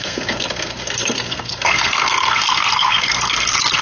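Leftover water draining out of a toilet tank past the loosened fill-valve nut and trickling into a container below. It starts as faint drips, then becomes a steady, louder trickle about one and a half seconds in.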